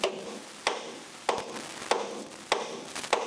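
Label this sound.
hammer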